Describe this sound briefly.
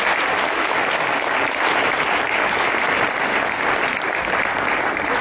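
Audience applauding.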